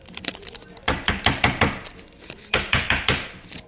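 Sharp clicking taps in two quick runs of about five each, from a baseball card pack being handled and opened by hand.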